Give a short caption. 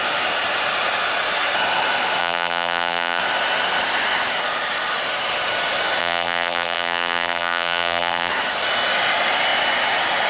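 Handheld blow dryer running steadily, a rushing hiss of hot air with a faint whine, aimed at the edges of a cracked iPad screen to soften the adhesive holding the glass.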